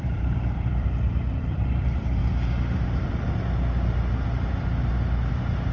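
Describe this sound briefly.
Construction equipment engine running steadily at idle, a low even hum, with a few faint knocks.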